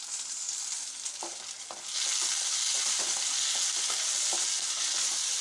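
Onions, green chillies and tomatoes sizzling in hot oil in a metal kadai while a wooden spatula stirs them, knocking against the pan now and then. The sizzling grows louder about two seconds in.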